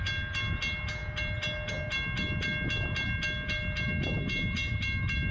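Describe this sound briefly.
Railroad grade-crossing bell ringing in a quick, even run of strikes, warning of an approaching train while the signals flash and the gate arm lowers.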